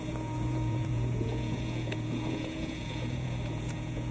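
Steady low electrical hum, with a few faint clicks.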